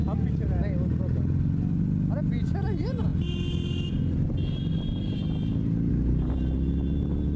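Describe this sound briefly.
Motorcycle engines running during a group ride on a town road.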